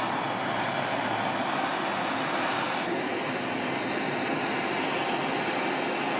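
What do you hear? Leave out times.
Handheld Bernzomatic gas torch burning with a steady hiss as its flame is held against ice and frozen putty.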